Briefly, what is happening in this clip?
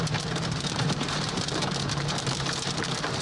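Hail pelting a moving car's roof and windshield, heard from inside the car as a dense, steady patter of small hits. A steady low hum from the car runs underneath.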